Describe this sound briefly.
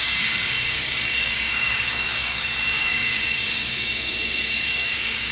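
Falcon 3D electric RC helicopter in flight: a steady high motor and gear whine over the hum of the rotor, wavering slightly in pitch as it hovers.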